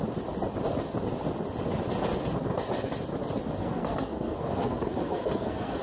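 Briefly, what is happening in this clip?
Passenger train running along the track, heard from an open coach doorway: a steady rumble of wheels on rails with occasional sharp clacks over rail joints.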